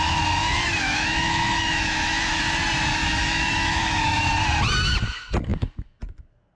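Geprc Cinelog35 cinewhoop's brushless motors and propellers whining steadily at a near-constant pitch. About five seconds in the pitch jumps up, then a few sharp knocks as the drone crashes, and the motors cut out to silence near the end.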